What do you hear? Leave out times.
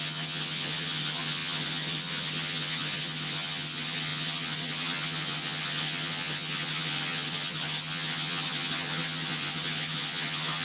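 Diced potato and broccoli frying in olive oil in a frying pan: a steady sizzle, with a low hum underneath.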